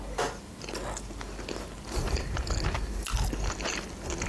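Close-miked biting and chewing of a mouthful of food, with crisp crunching clicks; the loudest crunch comes about three seconds in.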